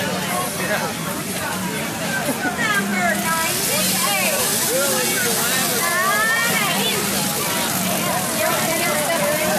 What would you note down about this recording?
Games at a church picnic. Recorded on a Zoom H4n.